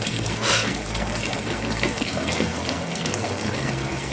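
Kitchen faucet running steadily while a bell pepper is rubbed under the stream, the water splashing into the sink below.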